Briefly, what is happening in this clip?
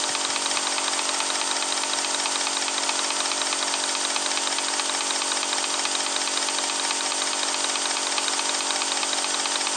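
Model twin-cylinder steam engine running fast.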